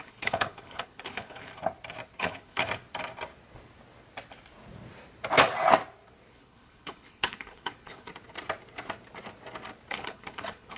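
A hand screwdriver backing small screws out of a plastic lamp housing, with quick irregular runs of clicks. About five seconds in, the plastic piece is handled with a louder double knock.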